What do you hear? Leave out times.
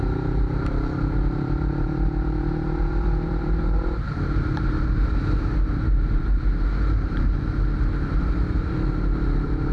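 Suzuki GS500's parallel-twin engine pulling away from a stop and accelerating up through the gears: the engine note rises in each gear and drops at each upshift.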